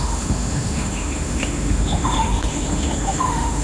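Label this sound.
birds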